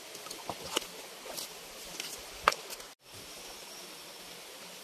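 Stones clicking and knocking as hands dig through a muddy, rocky stream edge, several separate knocks with one sharper one near the middle, over a steady background hiss. The sound breaks off briefly about three seconds in.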